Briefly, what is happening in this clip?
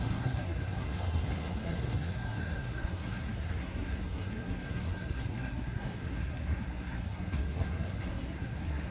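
CN double-stack intermodal freight train's container well cars rolling past: a loud, steady rumble of steel wheels on rail.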